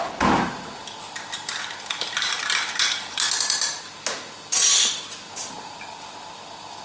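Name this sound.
kitchenware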